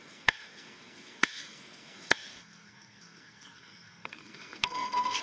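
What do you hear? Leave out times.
A wooden club knocking a wooden stake into sandy ground.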